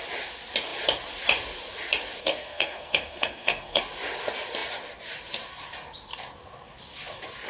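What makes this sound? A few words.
pliers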